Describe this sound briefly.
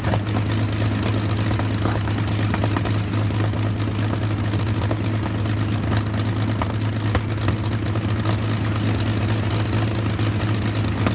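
Rolls-Royce Merlin V12 aero engine running steadily at a constant speed through its open exhaust stubs, driving its propeller.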